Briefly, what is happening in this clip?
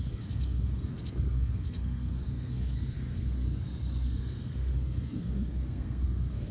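Low, steady engine rumble with a faint hum, swelling and dipping unevenly.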